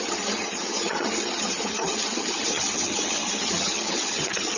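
Pasta and egg mixture sizzling in a nonstick frying pan as a wooden spatula stirs it, with a steady hiss and a few sharp taps and scrapes of the spatula against the pan.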